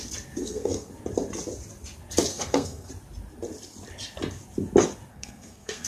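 Kitten batting a small toy about on a wooden floor: light, irregular pattering and taps, with a couple of sharper knocks, one about two and a half seconds in and one near five seconds.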